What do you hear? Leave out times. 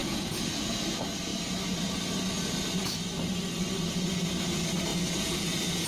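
GWR Hall class steam locomotive standing in steam.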